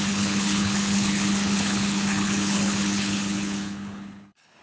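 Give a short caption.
Steady mechanical hum and noise of foundry workshop machinery. It is heard in several abruptly cut segments.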